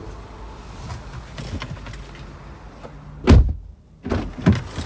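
A car door slams shut about three seconds in, followed by a few softer knocks and rustling as someone settles into the back seat.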